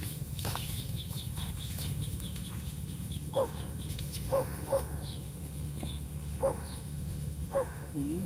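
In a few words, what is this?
animal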